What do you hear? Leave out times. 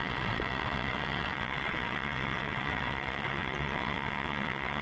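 Steady background noise, a constant low rumble and hiss with no distinct sounds standing out.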